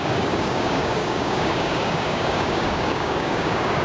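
Ocean surf breaking steadily on a beach, mixed with wind on the microphone.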